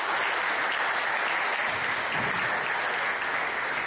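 Audience applauding: steady, dense clapping that begins to die away near the end.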